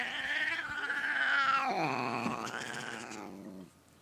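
A domestic cat yowling: one long, drawn-out cry whose pitch drops about two seconds in, fading out just before the end.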